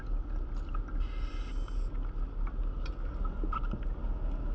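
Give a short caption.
Muffled underwater noise heard through a camera's waterproof housing: a steady low rumble with a faint steady hum.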